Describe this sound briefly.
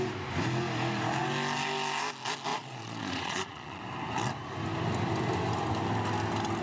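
Monster truck engine revving hard and running at high revs as the truck drives across a dirt arena.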